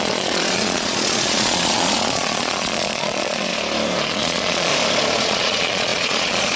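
Several Mini Cup race cars' engines running at racing speed around a short oval, a steady mixed engine drone with no break.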